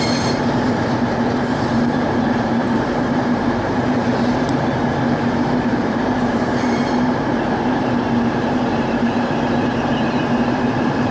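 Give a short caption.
Class 31 diesel locomotive running slowly along station sidings, its engine a steady hum.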